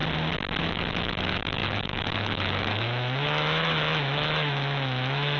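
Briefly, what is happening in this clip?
Dirt bike engine running hard over sand.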